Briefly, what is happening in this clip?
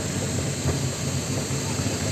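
Vehicle engine running steadily at low speed, a low even hum, with faint knocks and rattles, heard from inside a pickup crawling along a rough mud road.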